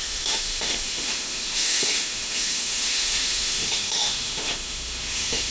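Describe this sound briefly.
A spatula stirs and tosses glass noodles and scrambled egg in a hot wok. Frying sizzles steadily underneath, broken by irregular scrapes and knocks of the spatula against the pan.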